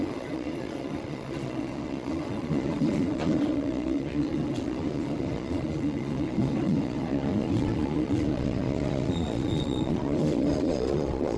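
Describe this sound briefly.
Bengawan passenger train running along the track, with a steady rumbling hum and sharp clacks as the wheels pass over rail joints and points.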